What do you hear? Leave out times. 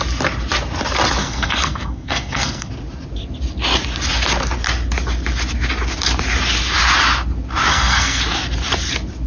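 Paper pages of a handmade junk journal rustling and crinkling as they are turned and handled, with scattered soft taps and clicks.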